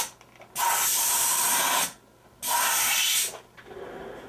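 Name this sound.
compressed air can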